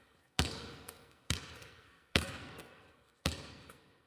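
A basketball bounced slowly, five bounces about a second apart. Each bounce is a sharp hit followed by a long fading echo.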